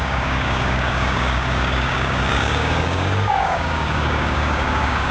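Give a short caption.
Volvo BM tractor diesel engines running steadily under load while ploughing, a deep continuous engine drone that shifts briefly in pitch a few times.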